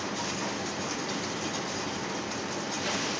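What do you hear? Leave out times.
Eye drop bottle filling and capping machine running: a steady mechanical clatter as the small plastic bottles are fed along its track and turntable, over a low steady hum.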